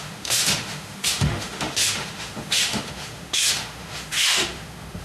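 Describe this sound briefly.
Footsteps.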